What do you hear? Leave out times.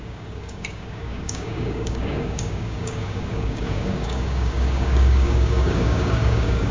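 Close-miked chewing of a mouthful of frozen matcha ice.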